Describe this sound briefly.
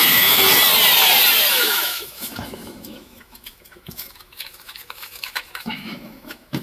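Die grinder spinning a blue buffing wheel against the aluminum combustion chamber of a cylinder head, polishing out the last fine lines: a steady whine with hiss that wavers as the buff is pressed in and moved around.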